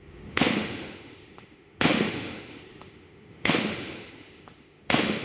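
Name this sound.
rifle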